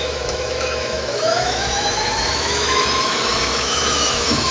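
Stand mixer with a whisk attachment running, beating butter into pastry cream: its motor whine rises in pitch as it speeds up over the first few seconds, holds, then falls as it slows near the end.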